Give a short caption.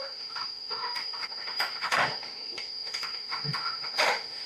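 Small screwdriver turning a screw into the plastic grille cover of a Homelite chainsaw: faint scraping clicks.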